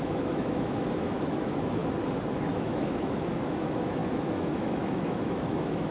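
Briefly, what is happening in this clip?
Cabin noise inside an Airbus A321 on final approach: a steady rush of engine and airflow noise at a window seat over the wing, with a faint steady hum running through it.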